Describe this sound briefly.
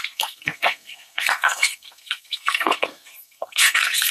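Pages of a glossy art book being turned by hand.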